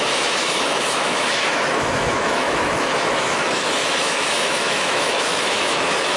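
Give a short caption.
Oxy-fuel cutting torch burning with a neutral flame, a steady loud hiss, as it heats aluminum for welding.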